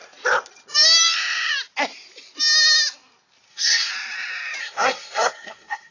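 Newborn goat kid bleating over and over, three long loud calls with short sharp sounds in between. The kid is about four hours old and is calling for its mother.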